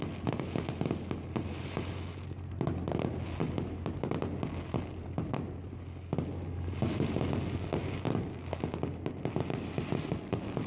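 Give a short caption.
Aerial fireworks display.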